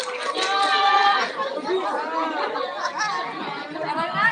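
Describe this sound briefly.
Audience chatter with children's voices.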